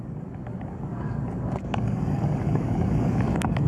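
PCC streetcar running along its track at a distance: a low, steady rumble that slowly grows louder, with a few faint clicks.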